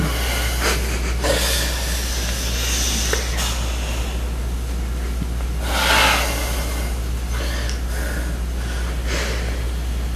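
Heavy breathing: short, noisy breaths at irregular intervals, the loudest a long exhale about six seconds in, over a steady low hum.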